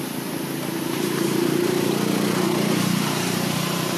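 A motor vehicle's engine passing by: a steady low drone that grows louder to a little past halfway, then slowly fades.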